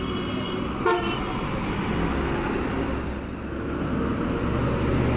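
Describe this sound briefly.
Busy road traffic: trucks and other vehicles pass, their engine and tyre noise swelling and fading several times.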